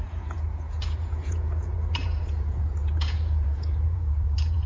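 Plastic hose-thread fittings being turned backwards by hand to line up the threads: faint, irregular small ticks and clicks of the threads and the handled parts, over a steady low hum.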